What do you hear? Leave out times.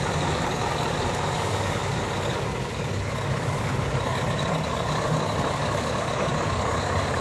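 Scania heavy-haulage tractor unit's diesel engine running steadily at low speed, a low drone, as it slowly pulls a 50-tonne boat on a multi-axle trailer.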